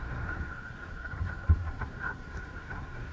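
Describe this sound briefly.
Sailing yacht under way: water rushing along the hull and wind on the deck-mounted camera make a low, steady rumble, with occasional short clicks. A faint, steady high whine runs underneath.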